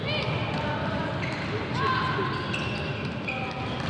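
Basketball game in a sports hall: the ball bouncing, footsteps on the court floor, and several short high sneaker squeaks, with players' voices underneath.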